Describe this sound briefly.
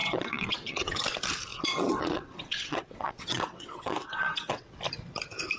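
Thin clear ice being bitten and chewed: a run of sharp cracks and crunches.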